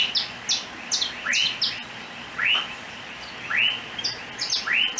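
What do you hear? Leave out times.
Small yellow birds chirping.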